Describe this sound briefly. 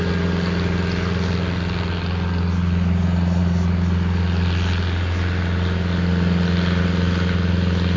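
A small diesel tractor's engine running hard at steady, nearly constant revs under heavy load as it drags a weight-transfer pulling sled.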